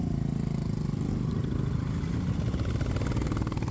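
Motorcycle engines running at low road speed as a group of bikes rides off along a gravel road, a steady pulsing engine sound.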